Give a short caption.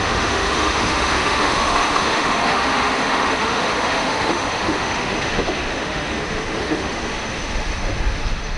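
Kanto Railway diesel railcar moving slowly past at close range and on along the track: its diesel engine running and its wheels rolling over the rails.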